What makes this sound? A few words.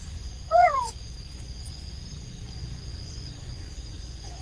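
monkey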